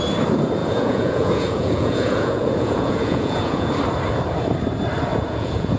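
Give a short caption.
Cessna Citation Excel business jet's twin Pratt & Whitney PW500 turbofans spooling up for the takeoff roll.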